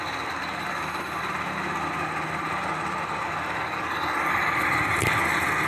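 Military helicopter running on the ground with its rotor turning, a steady engine and rotor noise played back through a screen's speaker. A single sharp click sounds about four and a half seconds in.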